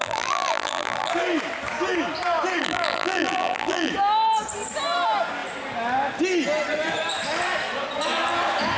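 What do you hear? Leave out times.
Basketball game play on a gym floor: a basketball being dribbled and many short sneaker squeaks on the hardwood, with crowd voices in the echoing gym.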